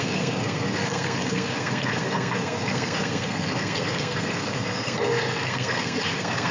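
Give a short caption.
Water from a garden hose pouring into a plastic basin, a steady gushing stream as the basin fills.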